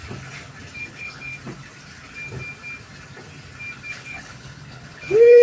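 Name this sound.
cat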